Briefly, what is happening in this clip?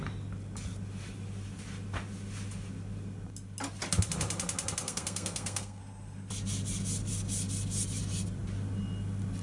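Kitchen handling sounds over a steady low hum: food and utensils moved on a wooden cutting board and pans set down.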